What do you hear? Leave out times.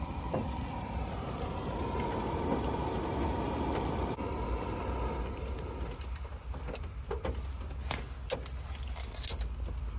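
Small gas-canister backpacking stove burning under a steaming metal pot of water.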